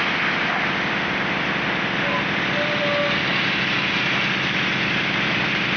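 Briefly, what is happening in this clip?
Road traffic passing close by: cars and vans going past one after another, with a steady rush of tyre and engine noise.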